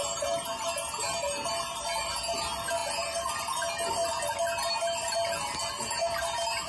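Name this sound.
sheep bells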